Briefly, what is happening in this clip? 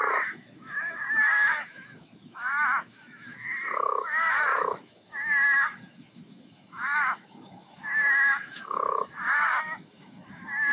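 A chorus of toads calling after a summer rainstorm.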